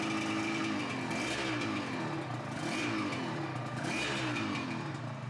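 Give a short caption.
Aprilia RS 250's two-stroke 90° V-twin running through twin carbon silencers.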